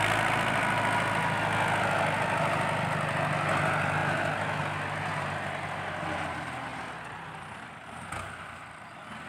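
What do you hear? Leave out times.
Ford 6640 tractor's diesel engine working hard while pushing soil with its front blade, with a loud exhaust note.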